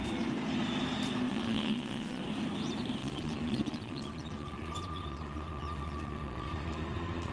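Military tank driving over a sandy track: its engine running steadily with a dense rapid clatter from the tracks.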